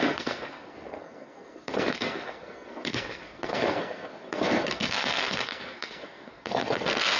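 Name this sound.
firework cake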